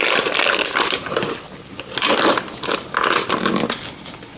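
Foil wrapper of a softened cream cheese brick crinkling in several short bursts as it is peeled back and the cheese is scraped out with a spatula.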